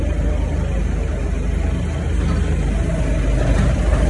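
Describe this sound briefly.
Forklift running, heard from inside its cab: a steady low engine rumble while the hydraulic control levers are worked.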